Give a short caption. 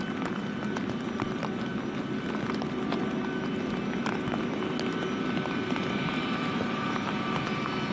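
Steady rain hiss with scattered sharp raindrop taps. Under it.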